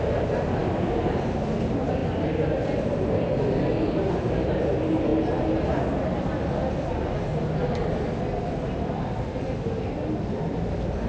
Walla from outside of a Medellin's metro station Stereo. Recorded with Zoom H3-VR.